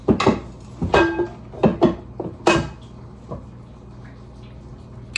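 Kitchen containers and dishes being handled on a counter: a run of short knocks and clinks, about six, one ringing briefly like a dish or jar near one and a half seconds in.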